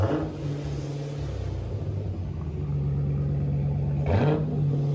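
Dodge Challenger Scat Pack's 6.4-litre HEMI V8 revving through an MBRP 3-inch true-dual straight-pipe cat-back with X-pipe. There is a sharp rev right at the start and another about four seconds in, with the engine held steady between them.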